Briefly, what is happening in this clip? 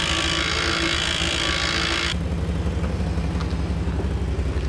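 An electric trailer winch runs steadily with a whine, pulling a car up onto a flatbed trailer.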